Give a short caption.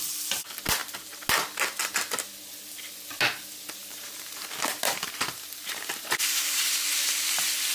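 Knife chopping an onion on a wooden board, a run of sharp regular strokes.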